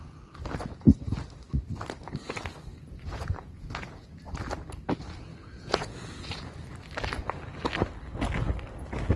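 Footsteps walking on a forest trail: a string of short, uneven steps.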